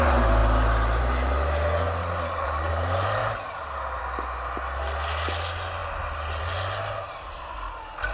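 Iveco rally truck's diesel engine running as the truck drives through snow, loudest as it passes close at the start, then quieter as it pulls away; the low engine note shifts in pitch a few times.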